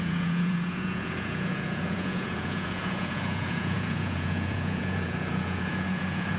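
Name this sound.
diesel train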